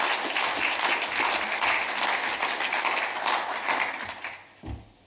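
Audience applauding, a dense patter of clapping that dies away about four and a half seconds in, followed by a soft thump near the end.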